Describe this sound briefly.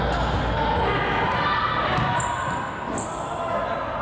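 A basketball bouncing on a hardwood gym floor, several separate bounces, with people talking in the background.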